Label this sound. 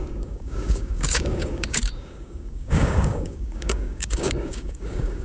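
footsteps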